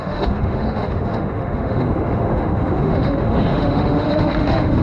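Wind buffeting the microphone of a camera on a moving bicycle, with a low steady road rumble that grows a little louder toward the end.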